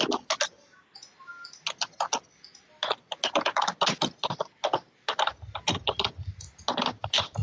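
Computer keyboard being typed on, irregular runs of keystrokes from about one and a half seconds in until shortly before the end, after a brief rush of noise on the microphone at the very start.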